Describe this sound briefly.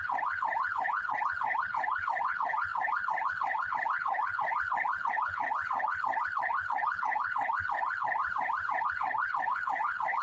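Australian police car siren in yelp mode.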